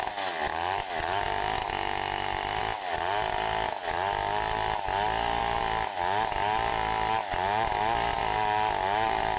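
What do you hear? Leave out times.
Petrol chainsaw ripping lengthwise along a log to cut boards, the engine held at high revs and its pitch rising and dipping over and over as the chain bites into the wood and eases off.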